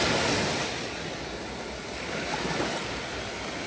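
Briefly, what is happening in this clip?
Small ocean waves breaking and washing up over sand.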